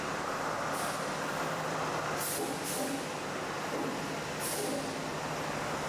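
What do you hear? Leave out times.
Large International WorkStar truck running while it is manoeuvred.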